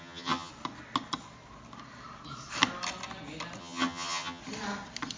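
A small screwdriver clicks and scrapes against screws on a circuit board in a plastic case, giving a handful of separate sharp ticks with light rubbing between them.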